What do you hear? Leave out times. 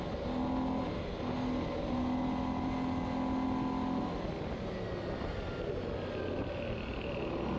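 Linhai 500 Promax ATV's single-cylinder engine running under way. Its note holds steady under throttle, drops away several times as the throttle is eased off, and climbs back as it is opened again, over a rushing haze of wind and ride noise.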